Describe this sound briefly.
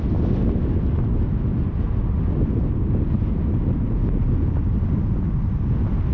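A car driving on a wet road in the rain: a steady low rumble of tyres, wind and engine.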